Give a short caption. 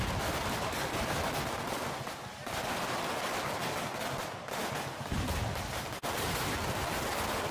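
Dense, continuous crackle of rapid firecracker and fireworks bangs over crowd noise at a Cuban street festival (parranda).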